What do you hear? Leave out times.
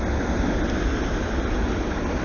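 Steady rush of water pouring from a culvert outfall into a creek.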